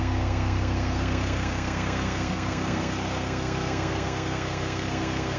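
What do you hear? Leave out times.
Briggs & Stratton portable generator engine running at a steady speed, its exhaust through an added car muffler.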